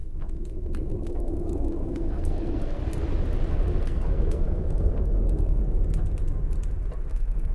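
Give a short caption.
Low, rumbling suspense drone of a horror film soundtrack, swelling and easing in slow waves, with faint scattered clicks over it.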